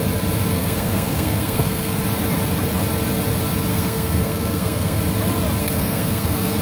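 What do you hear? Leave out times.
Steady engine noise.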